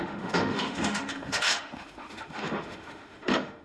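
Hunting dogs moving about excitedly on a dirt track, with a jumble of scuffs, clicks and knocks and one sharp knock near the end.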